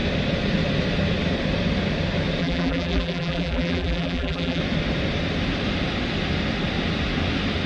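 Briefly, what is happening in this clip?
Steady rush of airflow around the cockpit of an L-23 Blaník two-seat glider in flight, an even noise with no engine.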